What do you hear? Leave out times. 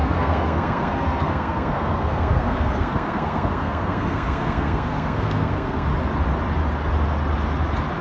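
Car engines and road traffic heard from high above the street: a steady wash of noise with a low engine hum that swells and fades.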